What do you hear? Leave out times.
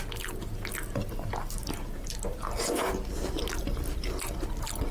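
Close-miked eating by hand: steady wet chewing and lip-smacking of khichuri and fried hilsa fish, broken by several loud, sharp crunches of crisp papad.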